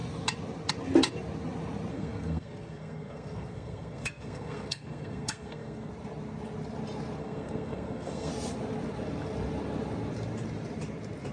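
Steel parts of a truck steering gearbox being washed by hand in a basin of liquid: sloshing, with a few sharp clinks of metal on metal or on the basin, over a steady engine hum.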